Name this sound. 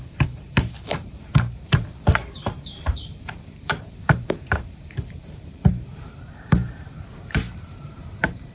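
shovel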